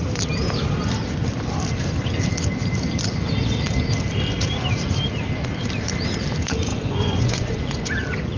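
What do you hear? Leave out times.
Wet cast net being handled on muddy ground, with scattered clicks and light rustles as fish are picked from the mesh, and one sharper click late on. A low outdoor rumble runs underneath, with a few faint chirps.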